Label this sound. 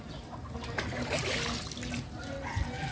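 chicken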